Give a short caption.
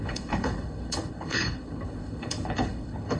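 A spatula scraping and tapping against a stainless steel mixing bowl while dough is worked in it: scattered light clicks and scrapes at an irregular pace.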